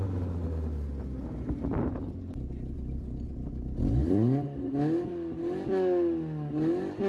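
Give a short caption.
Chevrolet Corsa's 1.6 four-cylinder engine running through an open, free-flowing dual-tip exhaust, revved again and again in quick blips that rise and fall back to idle.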